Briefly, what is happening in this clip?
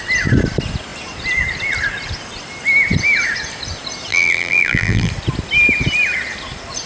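Outdoor ambience with small birds chirping.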